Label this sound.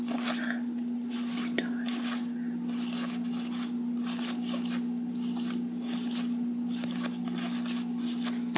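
trading cards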